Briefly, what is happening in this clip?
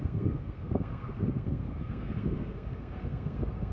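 Low engine rumble from a harbour tug pushing against the hull of a berthing container ship, with a steady machinery hum over it and wind buffeting the microphone in irregular gusts.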